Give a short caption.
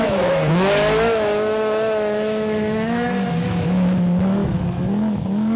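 Rally cars at full attack, one after another: engines revving hard, their pitch climbing and falling through gear changes.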